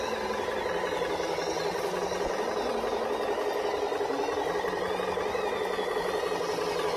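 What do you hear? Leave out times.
Radio-controlled scale model truck running, a steady rapid mechanical buzz and rattle from its drive.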